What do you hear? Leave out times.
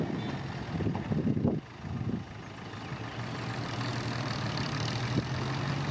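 Old tipper dump truck's engine running steadily while its raised bed lowers after dumping soil.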